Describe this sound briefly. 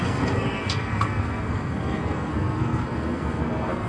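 Outdoor amusement-park background noise.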